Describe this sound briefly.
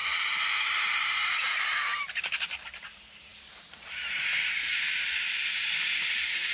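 White-backed vultures squabbling at a carcass.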